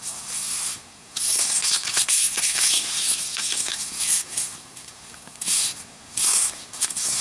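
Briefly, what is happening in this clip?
Strip of letter-sized paper being folded and creased by hand: the paper rustles and slides with small crackles as the edges are brought to the centre and the folds pressed flat, in several bursts with brief pauses.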